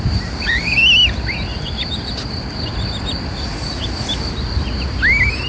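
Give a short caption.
Goslings peeping.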